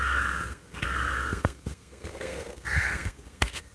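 A bird calling faintly, three harsh calls, each about half a second long, with a few light clicks between them.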